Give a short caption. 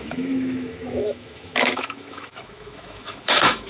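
A small cardboard box being opened by hand: a few sharp taps and clicks of cardboard and packaging.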